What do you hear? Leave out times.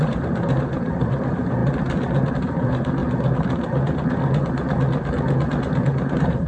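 A small machine running steadily with a fast, even whir.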